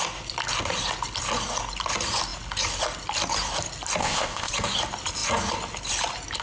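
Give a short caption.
A kitchen knife stirring salt that has not yet dissolved into water in a plastic measuring jug: fast, continuous scraping and clicking of the blade and salt against the jug's bottom and sides.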